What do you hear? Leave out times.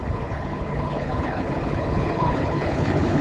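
Electric passenger train running alongside a station platform: a steady rumble that grows louder, with faint whining tones that drift slowly downward in pitch.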